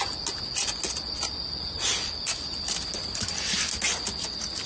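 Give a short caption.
Steady high-pitched trill of crickets.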